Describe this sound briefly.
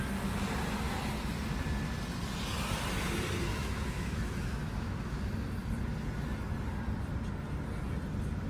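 Steady road and engine rumble of a moving car, heard from inside the cabin.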